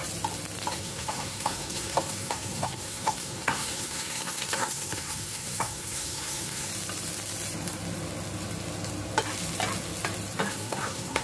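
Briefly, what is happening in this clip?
Diced red onion and garlic frying in hot oil in a nonstick pan: steady sizzling with scattered crackles and pops.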